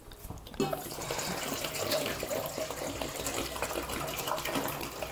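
Water pouring from a plastic jug into a stainless steel dog bowl, starting about a second in and running steadily.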